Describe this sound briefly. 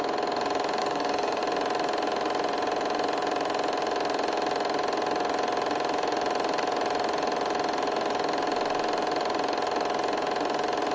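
Film projector running steadily, its motor and film mechanism giving a constant whirr.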